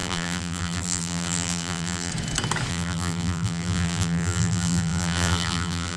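Spinning reel being cranked while a fish is reeled in, with rapid clicking from the reel and a low steady hum that grows stronger about halfway through and stops shortly before the end.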